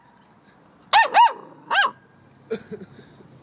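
Puppy barking in short, high-pitched yips: two quick pairs and then a single one, each bark rising and falling in pitch.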